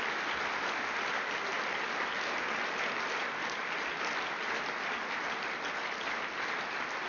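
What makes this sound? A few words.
applause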